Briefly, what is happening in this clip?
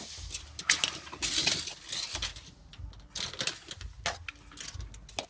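Irregular knocks, clicks and scraping rustles, spaced unevenly with no steady rhythm: handling noise from a phone being carried and moved about.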